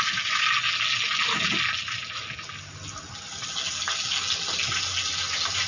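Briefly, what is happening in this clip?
Hot oil sizzling steadily around a cornstarch-coated pompano deep-frying in a wok, with a few light clicks.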